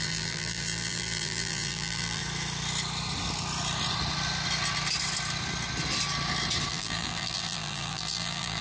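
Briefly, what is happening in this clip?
Small petrol engine of a portable rail track-maintenance machine running steadily, with frequent metallic clinks and knocks of tools and rail fittings.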